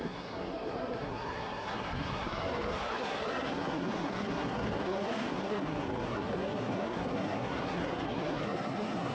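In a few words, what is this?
river rapids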